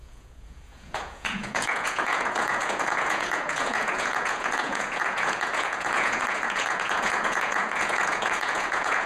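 Small audience applauding, the claps starting about a second in and cutting off suddenly near the end.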